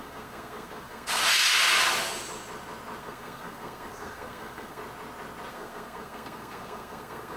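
A railway vehicle's steady low running noise, with one loud hiss of escaping air about one and a half seconds in that lasts about a second and fades away, typical of a train's brakes being applied or released.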